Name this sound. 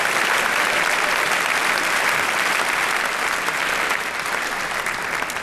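applause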